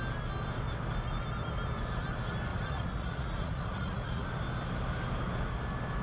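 Semi-truck's diesel engine droning steadily with tyre and road noise, heard from inside the cab while cruising at highway speed.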